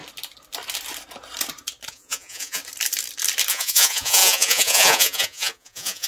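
Yu-Gi-Oh! booster pack's foil wrapper crinkling and tearing as it is ripped open by hand. It is loudest a little past halfway through, as the pack is torn fully open and the cards are pulled out.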